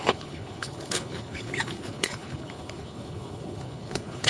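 Scattered light clicks and scrapes as a slippery desi magur catfish is rubbed and handled against the metal blade of a boti, with a louder cluster of clicks near the end.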